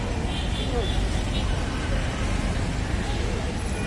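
Steady roadside traffic rumble from passing motor vehicles, with indistinct voices in the background and a few faint high tones about half a second to one and a half seconds in.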